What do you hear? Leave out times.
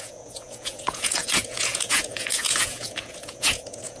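Glossy slime squeezed and kneaded by hand in a glass dish, giving sticky popping and crackling.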